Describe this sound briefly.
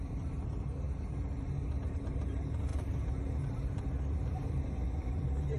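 Steady low engine and road rumble of a moving vehicle, heard from inside it.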